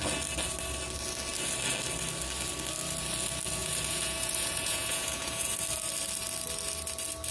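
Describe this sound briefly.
Stick-welding arc from a WeWeld ARC 220 inverter welder burning a 3.2 mm E6013 electrode at 120 amps: a few sharp clicks as the arc is struck.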